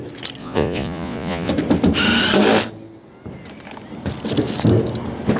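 A cordless drill runs in one short burst of under a second, about one and a half seconds in, among scattered clicks and knocks of metal gear on the panels and rails.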